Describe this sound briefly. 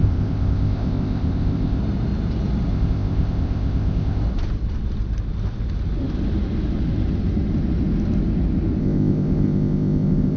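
Boeing 757-200 cabin noise: a steady rumble of jet engines and rushing air.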